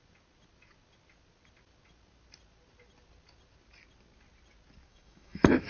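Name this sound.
handling noise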